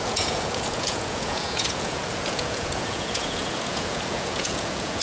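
Steady outdoor background hiss at an idle level crossing, with faint, short high ticks scattered irregularly about once a second.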